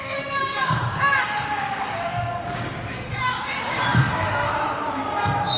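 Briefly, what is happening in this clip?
Basketball dribbled on a hardwood gym floor, a run of low thumps echoing in a large hall, mixed with players' and spectators' voices.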